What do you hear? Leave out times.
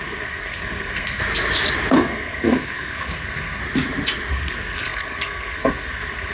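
Plastic LEGO pieces being handled and pressed together: irregular sharp clicks and knocks, a few louder snaps among many light ticks, over a faint steady hiss.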